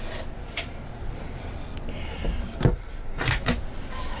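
Small wooden wall cupboard door with a push-button catch being opened and shut: a light knock about a second in, a dull thump about three seconds in, then two quick clicks.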